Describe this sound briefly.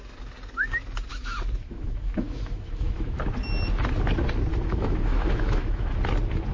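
A mountain bike ridden over a dirt and gravel track, heard from a camera mounted on the bike. The tyres rumble over the ground, wind buffets the microphone, and the bike rattles and knocks frequently over bumps.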